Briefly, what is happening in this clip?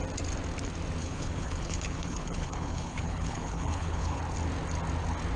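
Mountain bike ridden over a dirt singletrack, heard from a chest-mounted camera: a steady rush of wind and tyre rumble, with scattered sharp clicks and rattles from the bike.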